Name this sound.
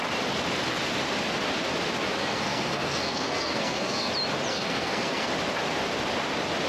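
ocean surf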